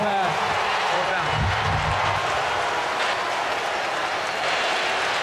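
A referee's voice over a stadium public-address system announcing the replay ruling on an incomplete pass, heard over steady crowd noise. The announcement ends about two seconds in, leaving only the crowd.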